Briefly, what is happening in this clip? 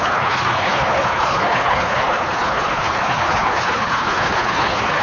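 Four Rolls-Royce Trent 900 turbofans of an Airbus A380-841 at takeoff power during the takeoff roll: a steady, even jet engine noise that holds level throughout.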